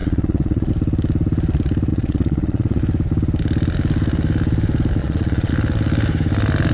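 Single-cylinder four-stroke engine of a Kawasaki KLX pit bike running close by at a steady idle, a fast, even pulsing. About halfway through, a second, higher engine sound comes in, rising and falling near the end.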